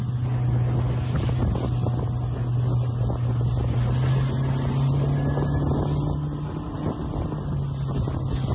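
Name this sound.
outboard motor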